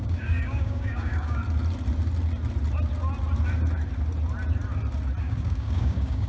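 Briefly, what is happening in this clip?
Vintage gasser drag cars' engines running at the starting line.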